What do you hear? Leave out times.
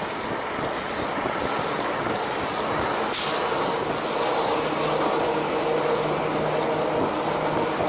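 Wind rushing over the microphone of a moving ride and a knobby tyre rolling over concrete sidewalk, with street traffic.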